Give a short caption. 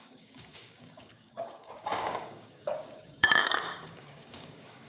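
Kitchen tap running into a sink while vegetables are rinsed and handled.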